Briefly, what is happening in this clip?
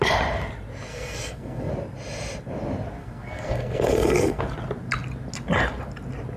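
Close-up eating sounds: thin buckwheat-flour soup slurped off a spoon.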